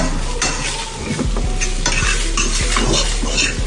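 A utensil scraping and stirring scrambled eggs around a hot frying pan, with a steady sizzle of cooking eggs. A couple of sharp clicks of the utensil against the pan come near the start.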